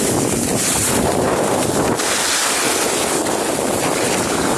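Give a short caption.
Strong wind rushing over an action camera's microphone during a fast descent on snow, with the steady hiss of sliding over the snow mixed in.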